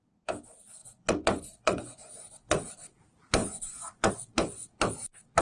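Stylus scratching and tapping across the surface of an interactive whiteboard screen in a quick series of short strokes as words are handwritten, starting about half a second in.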